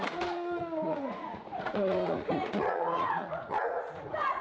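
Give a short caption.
Excited shouting, shrieking and laughing voices in a toy foam-dart blaster fight, broken by many sharp clicks and snaps of the blasters being fired and worked.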